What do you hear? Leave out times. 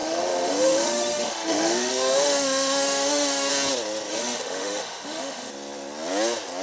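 Dirt bike engine revving up and down again and again as the bike is ridden through soft sand dunes.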